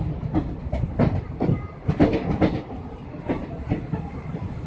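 Passenger train coaches running along the track: a steady low rumble with irregular sharp clacks of the wheels over the rail joints, heard from the open doorway of a coach.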